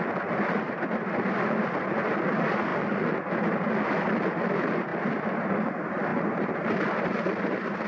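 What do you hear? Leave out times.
Engine noise from an Airbus A350-900's Rolls-Royce Trent XWB turbofans at climb thrust, heard from the ground as the airliner climbs away: a steady jet roar with scattered crackles.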